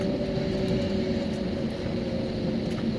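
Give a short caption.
Airliner's jet engines running at taxi power, heard from inside the passenger cabin.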